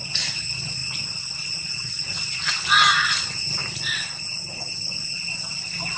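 Steady high-pitched insect chorus, several pitches held together, with a few light clicks and one short call about two and a half seconds in.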